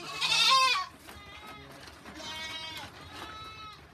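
Goats bleating: one loud, high bleat about half a second in, then several quieter bleats from the herd.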